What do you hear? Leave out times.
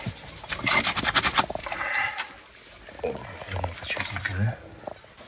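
Rapid scraping and clicking of hands and tools working in earth, in two runs, with low voices in between.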